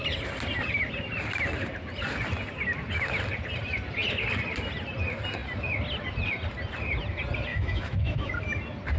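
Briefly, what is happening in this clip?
Small birds chirping over faint outdoor background.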